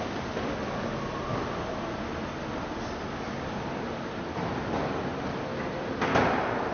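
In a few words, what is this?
indoor ambience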